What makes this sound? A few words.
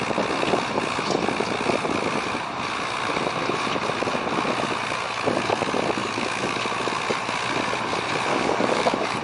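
tractor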